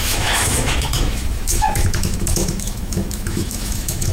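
Typing on a computer keyboard: a run of irregular key clicks, a little louder in the first half.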